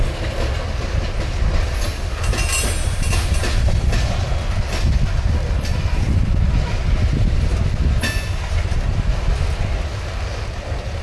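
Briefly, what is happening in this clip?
Loaded covered hopper cars of a grain train rolling past.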